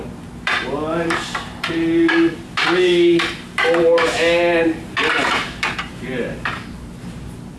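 Wooden bokken practice swords knocking together in partner cut-and-block drills: a series of sharp, irregular clacks. Drawn-out voices sound over them from about a half to four and a half seconds in.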